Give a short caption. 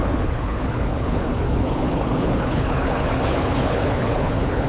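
Motorcycle engine running steadily while riding, its pitch shifting slightly as the speed changes, with wind rumbling over the microphone.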